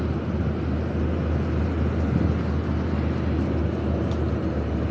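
Tugboat's diesel engine running steadily, a constant low drone with a steady hum, over the rushing wash of water along the hull.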